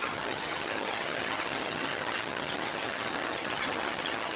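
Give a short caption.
Steady rain splashing on mossy paving and an old rusty gate: a dense, even hiss full of many individual drop hits.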